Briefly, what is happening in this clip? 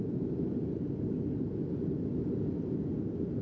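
Steady drone of a Boeing airliner's jet engines and rushing air, heard inside the cabin as the plane climbs after takeoff.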